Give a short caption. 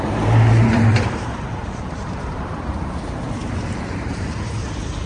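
Road traffic on a rain-wet street, a steady hiss of tyres and engines.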